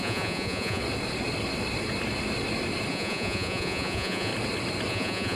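Steady background hiss with a few constant high-pitched bands and no distinct events.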